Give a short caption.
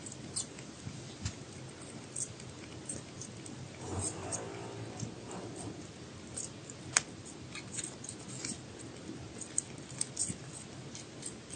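Newborn kittens suckling at their mother's teats, making faint, irregular little clicks and smacks as they nurse.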